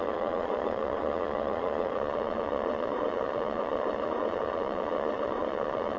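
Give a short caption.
Heavy diesel truck engine sound running steadily, as simulated for a remote-control dump truck.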